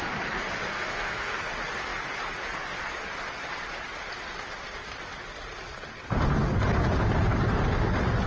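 A choir imitating a rainstorm with body percussion, producing a steady rain-like hiss that slowly thins out. About six seconds in it suddenly swells into a loud downpour, with feet stomping on the stage floor for thunder.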